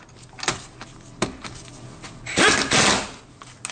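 Pneumatic impact wrench (air gun) hammering in short bursts, one at the start and two close together near the end, running threadlocker-coated bolts tight into a manual gearbox's cover.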